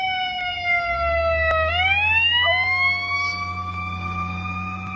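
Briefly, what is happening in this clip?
An emergency vehicle's siren wailing.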